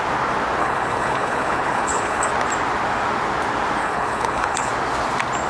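Small songbirds giving a few short, very high, thin call notes, a cluster about one and a half to two and a half seconds in and a couple more near the end, over a steady background hiss. A few sharp taps near the end, the loudest about half a second before it ends.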